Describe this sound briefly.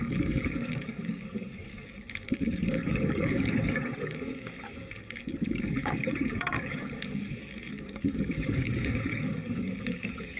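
Scuba diver breathing through a regulator underwater, heard through the camera housing.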